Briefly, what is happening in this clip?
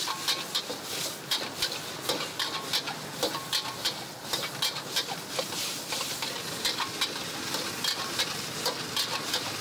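Metal ladle clanking and scraping against a wok as flat noodles and egg are stir-fried, with steady sizzling.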